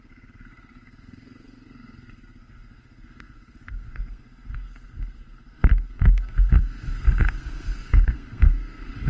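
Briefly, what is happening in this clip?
Yamaha TW200's small single-cylinder engine running as the bike is ridden over gravel.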